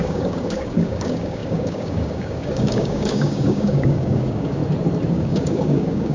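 Underwater ambience: a low rumbling wash of water noise with a few faint scattered clicks.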